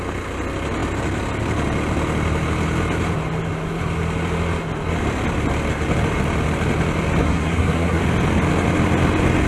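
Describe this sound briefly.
Yezdi Scrambler's 334 cc single-cylinder engine running as the motorcycle rides along, with wind and road noise.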